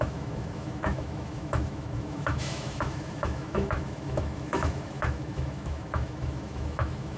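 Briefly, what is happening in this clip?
A utensil stirring in a pan.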